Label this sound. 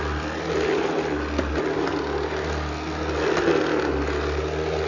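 cordless sweeper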